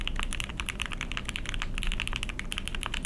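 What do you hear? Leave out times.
Continuous typing on an Ai03 Vega mechanical keyboard with a POM plate, lubed Dogikon linear switches and GMK keycaps.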